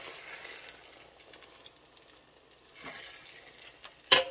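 Cream sauce sizzling faintly in a cooker pot as a spoon stirs it, fading over the first couple of seconds with the heat just turned to low; a soft stir about three seconds in, then one sharp knock near the end.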